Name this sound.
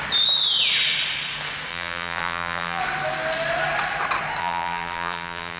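audience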